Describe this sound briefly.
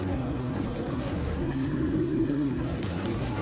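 BMW E36 rally car engine, heard from inside the cabin, revving up and dropping back at each gear change as the car accelerates along a gravel stage. Loose gravel rattles against the underside throughout.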